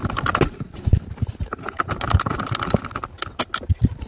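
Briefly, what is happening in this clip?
Ratchet wrench clicking in quick, irregular runs as the accelerator pedal's 10 mm hex bolt is undone, with a few knocks of the pedal assembly being handled.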